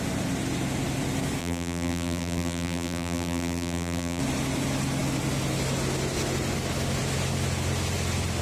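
Multicrop thresher running steadily while threshing paddy: a constant mechanical drone with a low hum under a continuous hiss, the pitch of the hum shifting slightly about five and a half seconds in.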